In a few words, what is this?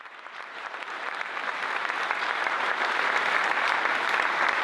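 applause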